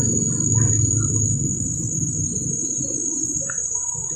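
Forest insects droning steadily at a high pitch, two unbroken high tones, over a faint low background hum, with a few faint short sounds from further off.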